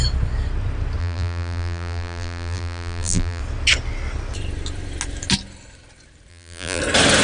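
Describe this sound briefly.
Car rolling slowly on gritty asphalt: a low engine and tyre rumble with scattered small ticks and cracks.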